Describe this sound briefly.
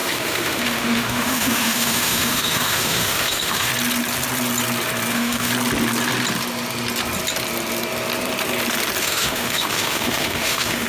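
Shark upright vacuum cleaner running while sucking up a pile of hard, crunchy debris from carpet: a steady motor hum under a dense stream of crackling and rattling clicks as the bits are pulled up through the machine.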